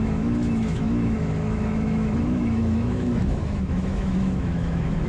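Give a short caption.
Rally car's engine heard from inside the cabin at racing speed, climbing in pitch under throttle and dropping back again and again through gear changes and braking.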